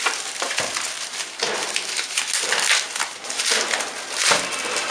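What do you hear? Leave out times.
Bubble wrap crinkling and rustling as it is handled and pulled off a packed box.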